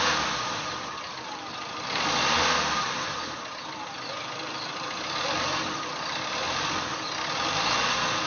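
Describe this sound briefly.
Chevrolet Spin 1.3-litre turbo-diesel engine running, revved up and back down in several short blips.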